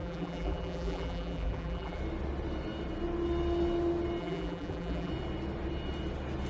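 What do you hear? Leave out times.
Steady hum of running industrial machinery with a low rumble.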